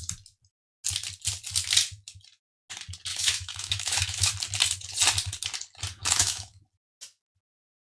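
Foil wrapper of a Pokémon Vivid Voltage booster pack being torn open and crinkled by hand, in several bursts of tearing and rustling.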